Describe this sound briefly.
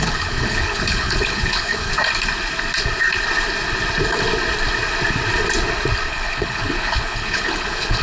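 Underwater pool sound picked up by a submerged camera: a steady hum of several tones over a low rush of water, with scattered sharp clicks and knocks from the underwater hockey game.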